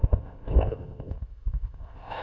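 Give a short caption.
Underwater sound of water moving against a diver's camera.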